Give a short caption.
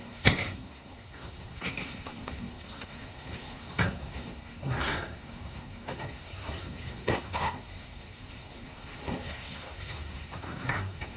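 Metal ladle clinking against a stainless-steel soup pot and serving bowls at irregular intervals, with soup sloshing as it is ladled out, over a steady low hiss.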